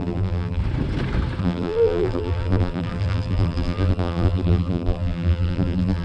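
KTM Duke 125's single-cylinder engine running in gear on a steep loose gravel descent, the bike hard to hold back even with the engine braking, mixed with wind noise on the microphone.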